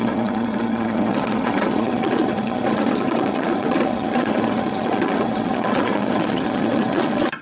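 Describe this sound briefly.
Benchtop drill press running with its bit cutting into a hand-held copper lug: a steady motor hum under a fine rapid chatter.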